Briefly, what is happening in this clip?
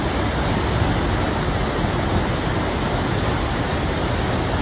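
River water rushing over shallow rapids and around rocks: a steady, even rushing noise.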